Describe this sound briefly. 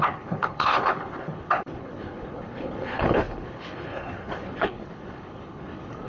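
Metal spanner working the nuts on battery terminal posts, giving irregular light metallic clicks and scrapes as the bus-bar links are tightened down.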